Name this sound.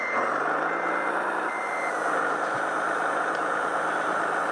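RC truck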